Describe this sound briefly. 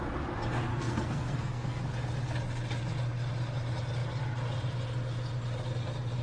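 Jeep under way: engine and road noise building.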